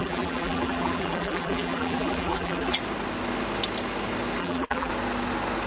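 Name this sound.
fire engine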